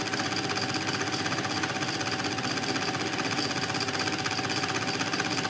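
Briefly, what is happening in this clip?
Film projector running, its mechanism giving a steady rapid clatter with a constant whine, unchanging throughout: the sound of old silent home-movie film being played back.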